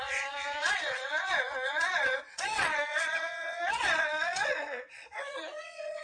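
A person wailing and crying in a high voice whose pitch wavers up and down, with a few brief breaks.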